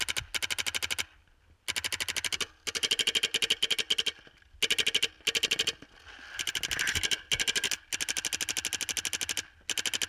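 Paintball markers firing rapid strings of shots, about a dozen a second, in repeated bursts separated by short pauses.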